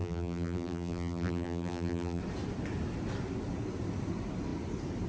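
Steady low rumble of a wood-fired 2x6 Smoky Lake Corsair maple sap evaporator at work boiling down sap, with a few faint ticks.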